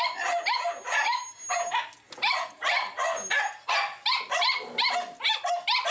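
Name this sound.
dog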